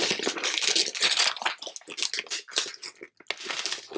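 Gift-wrapping paper crinkling and tearing as it is pulled off a wrapped book by hand, busy at first and growing sparser after about two and a half seconds.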